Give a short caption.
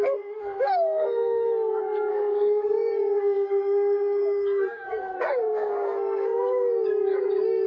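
Wolves howling together, several long, steady howls at different pitches overlapping, with a woman howling along with them.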